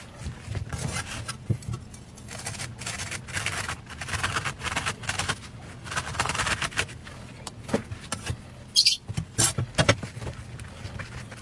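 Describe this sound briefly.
Steel cleaver scraping the pith and seeds out of halved gourds on a wooden chopping block: repeated rasping strokes, with sharp knocks of the blade on the board.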